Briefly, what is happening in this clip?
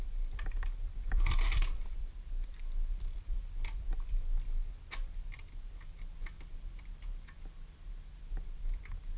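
Scattered light clicks and ticks.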